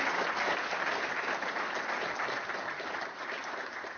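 Audience applauding, with many hands clapping together, growing gradually quieter toward the end.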